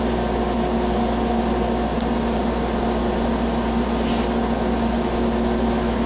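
Steady background hum and hiss, with a faint tick about one and a half seconds in.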